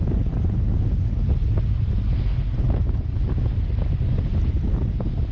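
Wind buffeting the microphone over the steady low rumble of a sportfishing boat under way and its churning wake water.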